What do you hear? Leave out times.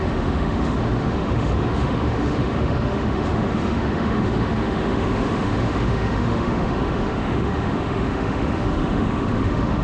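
Large gantry CNC router running.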